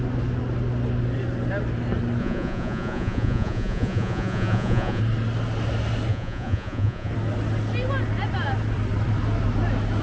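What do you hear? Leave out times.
Busy street ambience: motor vehicle engines running and passing.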